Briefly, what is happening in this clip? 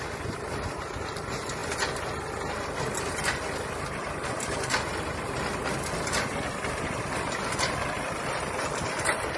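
Tractor engine running steadily while driving a tractor-mounted reaper binder that is cutting wheat.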